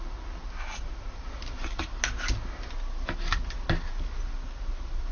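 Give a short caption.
Someone moving about in a small, bare room.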